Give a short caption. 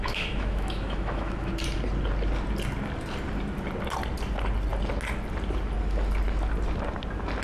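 Two people eating pork curry and rice with their hands: chewing and biting, with many scattered smacks and clicks, over a steady low hum.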